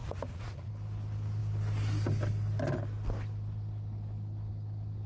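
A few plastic knocks and rattles as a fish and a yellow plastic fish-measuring board are handled in a small boat: two light knocks just under half a second in, and a louder cluster around the middle. A steady low hum runs underneath.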